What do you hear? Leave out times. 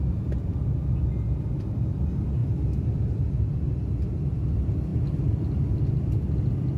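Steady low rumble of a jet airliner heard from inside the cabin as it rolls along the ground.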